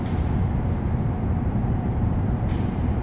Calgary city hall passage
sound of the bridge on the +15 walkway Calgary